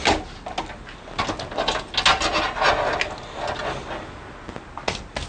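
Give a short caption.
Power supply cables and plastic connectors being handled and pulled inside a desktop PC case: an irregular run of clicks, knocks and rustles.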